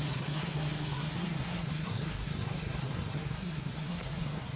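Steady low engine hum, like a motor vehicle idling, with a constant hiss and a thin, high, steady tone above it.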